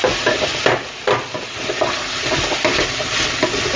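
Chopped celery and carrot going into a stainless steel pot of onion and squash frying in oil, then stirred with a wooden spoon: a steady sizzle with sharp knocks and scrapes of the spoon and vegetables against the pot, the loudest about a second in.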